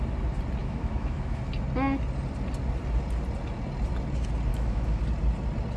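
Vehicle engine idling, a steady low rumble heard from inside a parked car, with one short pitched sound about two seconds in.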